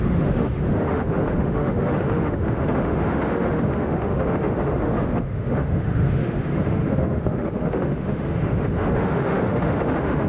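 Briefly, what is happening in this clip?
Wind rushing over the microphone of a moving motorcycle, loud and steady, with the motorcycle's engine running underneath at a steady cruise.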